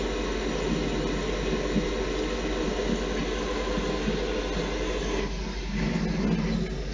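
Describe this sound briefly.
Kitchen faucet running into a stainless steel sink, the water going straight down the freshly unclogged drain as a flow test.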